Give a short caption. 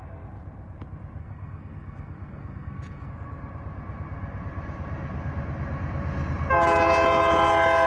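Freight train's diesel locomotive horn sounding several notes at once in four blasts, long, long, short, long, the pattern of a grade-crossing warning.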